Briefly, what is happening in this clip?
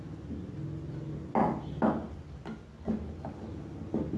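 A wooden rolling pin knocking and clacking against a round rolling board while rolling out a momo wrapper: about seven sharp knocks at uneven intervals.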